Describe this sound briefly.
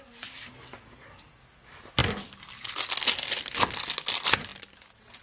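Plastic food container and a sheet of paper handled on a kitchen counter: a few sharp clicks and knocks.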